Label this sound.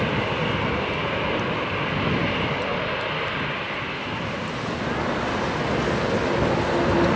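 jet engine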